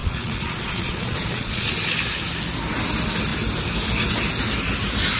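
Hose spray nozzle spraying a steady jet of water onto a rooftop air-conditioner condenser coil, a continuous hiss, rinsing off coil cleaner and dirt. A low steady rumble runs underneath.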